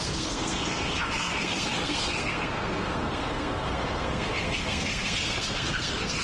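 Electric rental go-kart heard onboard while lapping an indoor track: a steady rush of tyre and wind noise.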